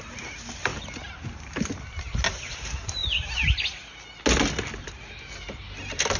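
Caravan entry door swung shut with one solid thunk a little past halfway through, after a few lighter knocks and bumps.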